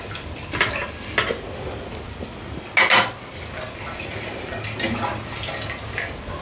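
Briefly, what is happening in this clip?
Metal cooking pot and its lid being handled on a stove: scattered clinks and knocks.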